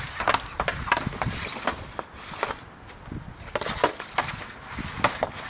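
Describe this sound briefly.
Hockey stick blade and puck clacking on a shooting pad as pucks are stickhandled and shot.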